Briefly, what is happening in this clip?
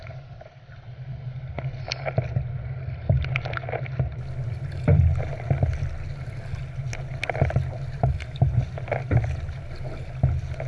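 Water splashing and rushing against an Epic V8 Ultra surfski's hull as it is paddled, with irregular knocks from paddle strokes and spray over a steady low rumble.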